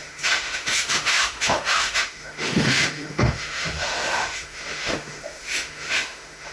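Two kittens play-fighting on a fabric sofa: quiet scuffling and rustling of paws and bodies against the upholstery, in quick irregular bursts that are busiest between a half and three and a half seconds in.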